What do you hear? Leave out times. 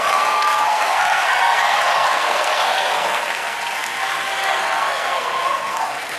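Studio audience applauding after a punchline, with a few voices shouting over the clapping.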